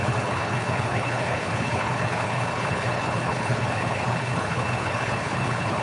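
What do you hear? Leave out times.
Steady, even rushing noise at the stove, with a low hum and a thin high whine over it, while a lidded pot of crabs boils hard.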